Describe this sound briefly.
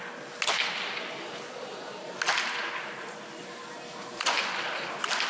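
Baseball bat hitting balls: five sharp cracks at uneven intervals, each trailed by a short echo in a large indoor hall.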